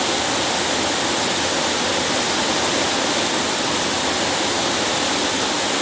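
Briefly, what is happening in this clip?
Heavy rain falling steadily, a dense even hiss with no breaks or single events.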